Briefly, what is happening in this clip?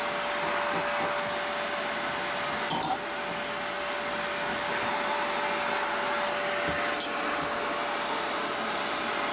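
Canister vacuum cleaner running steadily with a constant motor whine, and a few sharp knocks as the wand and floor nozzle bump the wooden floor and furniture.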